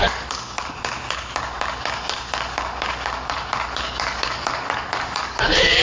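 A steady run of sharp, evenly spaced clicks, about four a second, starting about half a second in and stopping shortly before the end.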